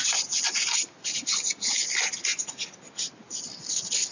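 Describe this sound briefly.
Paper cardstock being handled and rubbed on a cutting mat: a run of short, irregular rustles and scrapes.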